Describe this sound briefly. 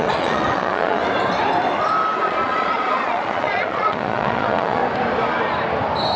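Basketball game in a crowded gym.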